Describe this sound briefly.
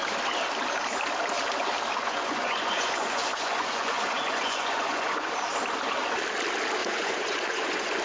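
Shallow rocky stream running and trickling steadily over stones.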